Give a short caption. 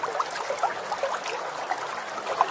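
Running stream: a steady babble of flowing water with many small bubbling splashes.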